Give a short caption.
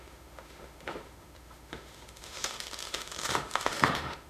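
A durian's spiky, fibrous husk being pulled apart by hand along its cut seams.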